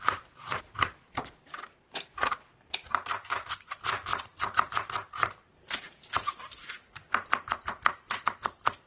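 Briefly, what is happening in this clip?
Santoku knife slicing vegetables on a plastic cutting board.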